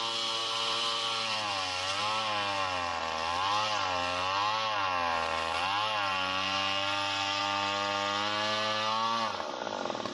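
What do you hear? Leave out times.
Small RC model-airplane engine running.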